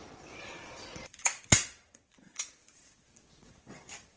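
Hand staple gun firing staples into a wooden stretcher frame while canvas is stretched over it: a series of sharp snaps, the loudest about one and a half seconds in, then fainter clicks. A soft steady hiss comes before them.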